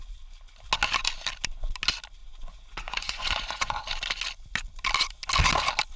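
Tall grass and dry reeds brushing, crackling and scraping against a camera on a Weimaraner's back as the dog pushes through them, in irregular rustling bursts.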